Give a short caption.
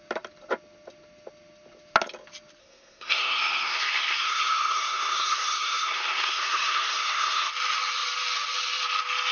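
Drill press boring into plywood with a Forstner bit.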